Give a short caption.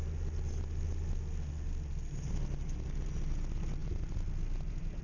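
Engine and tyre noise heard from inside a vehicle driving on a rough dirt road.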